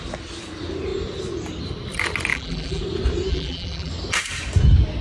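Plastic toy ball-bullet blaster with a pump grip being worked and fired: a quick run of three plastic clicks about one and a half seconds in, then one sharp snap about four seconds in, followed by a soft low thud.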